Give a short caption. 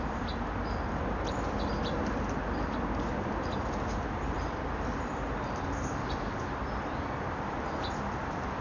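Small songbirds giving short, high chirps and ticks scattered throughout, over a steady outdoor hiss.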